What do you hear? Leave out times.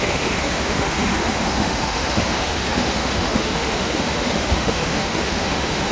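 Steady rushing of a flowing forest stream.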